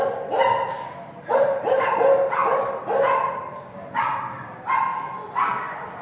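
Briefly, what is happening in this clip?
Dogs barking in a shelter kennel.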